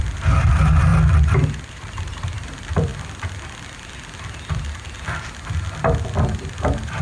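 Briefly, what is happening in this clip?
Lie-Nielsen 60-1/2 rabbeting block plane taking short chamfering strokes on the edge of a hardwood chair leg: a series of brief scrapes and light knocks.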